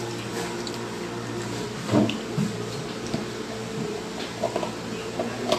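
Almond milk pouring from a carton into a drinking glass, then the carton set down on the table with a soft knock about two seconds in, and small clicks near the end as its cap is closed. A steady low hum runs underneath.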